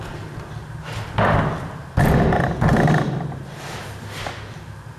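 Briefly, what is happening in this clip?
Laminate floor planks being handled on a wooden workbench as their click-lock edges are pressed together: rubbing and sliding, with a few sudden knocks.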